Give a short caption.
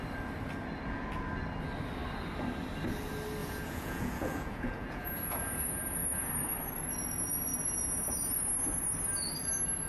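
Siemens Venture passenger coaches rolling slowly past on the rails, a steady rumble of wheels on track.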